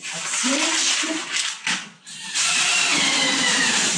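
Plastic grocery bags rustling and crinkling as produce is unpacked. The rustle becomes louder and continuous from about halfway through.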